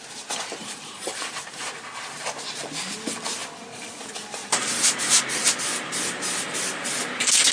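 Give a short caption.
A cloth being rubbed quickly back and forth over a steel plane iron, giving a hissing scrub.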